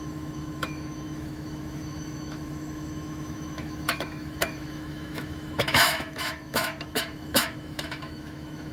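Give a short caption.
Steady hum of an engine running.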